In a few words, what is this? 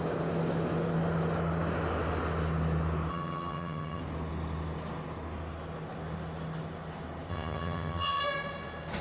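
diesel train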